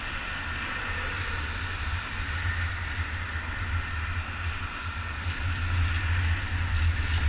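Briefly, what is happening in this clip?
Skate wheels rolling steadily over rough asphalt, a continuous rumbling roar.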